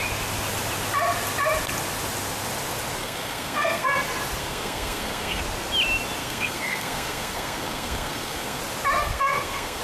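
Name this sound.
animal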